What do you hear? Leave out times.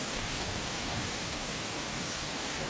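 Heavy rain falling steadily, with thunder.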